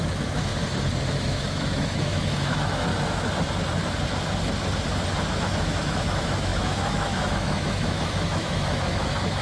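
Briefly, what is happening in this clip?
Diesel engine of an Iveco T-Way tractor unit running steadily at low revs as the loaded tipper rig moves slowly over gravel, a continuous low drone.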